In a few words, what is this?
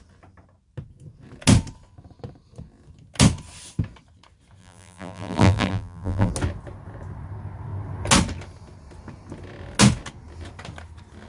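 nail gun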